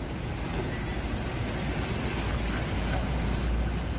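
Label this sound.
mixer truck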